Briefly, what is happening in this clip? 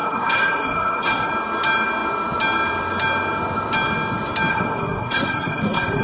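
Level-crossing warning bell.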